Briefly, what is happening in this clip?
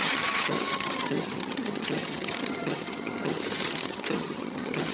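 Fireworks display: a rapid, irregular series of sharp bangs from bursting shells over continuous crackling and hissing.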